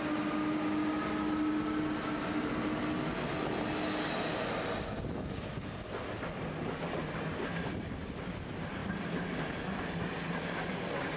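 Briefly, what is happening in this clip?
Škoda-built ČD class 163 electric locomotive accelerating a passenger train past: a steady running hum with a whine that rises in pitch as it gathers speed.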